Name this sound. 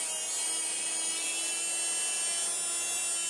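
electric motor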